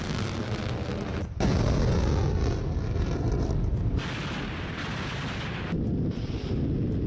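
Missile launch and blast sounds. A heavy rumbling roar is followed, about a second in, by a sudden louder boom and a long rumble. From about six seconds in, an attack helicopter fires rockets, and shorter blasts repeat about once a second.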